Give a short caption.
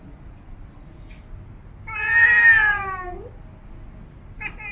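Siamese cat yowling in long, sung growls.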